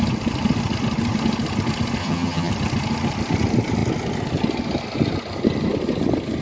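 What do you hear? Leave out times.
The twin-cam inline-four of a 1966 Alfa Romeo Duetto 1600 Spider idling steadily.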